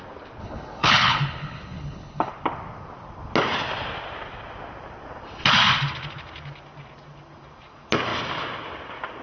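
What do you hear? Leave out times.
Brothers Pyrotechnics Big V consumer fireworks cake firing its 2-inch shells one after another.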